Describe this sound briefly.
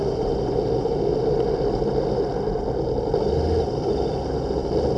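Motorcycle running on the move, its engine heard with steady wind and road noise.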